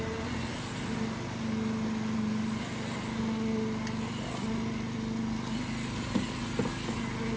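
Small engine of a concrete poker vibrator running steadily as its needle works the freshly poured concrete, the hum swelling and easing a little. Two sharp knocks in quick succession a little over six seconds in.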